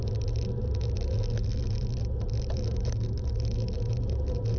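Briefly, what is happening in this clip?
Steady low rumble of a vehicle on the move during a road ride, with a faint steady high tone and no changes.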